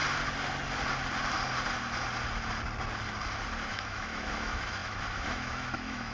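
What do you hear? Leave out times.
Yamaha Ténéré 700's parallel-twin engine running under way on a gravel lane, its pitch stepping up and down.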